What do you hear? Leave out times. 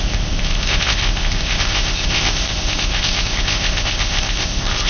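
Stir-fry sizzling and crackling in a hot pan as frozen vegetables are poured in from a plastic bag, over a steady low engine hum from the idling semi truck.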